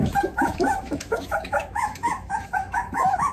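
Four-week-old Australian Labradoodle puppy whimpering: a quick string of short, high cries, several a second.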